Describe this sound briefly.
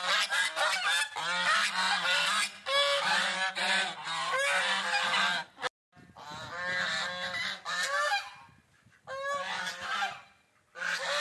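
A flock of domestic geese honking loudly, many calls overlapping in a dense, repeated chorus.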